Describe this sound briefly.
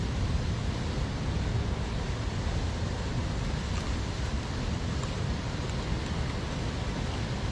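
Rough sea surf breaking against a rocky shore: a steady, loud rushing noise with no distinct breaks.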